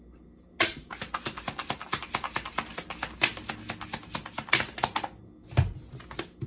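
A deck of tarot cards being shuffled by hand: a quick run of small card clicks lasting about four seconds, starting a little under a second in. A soft thump follows near the end.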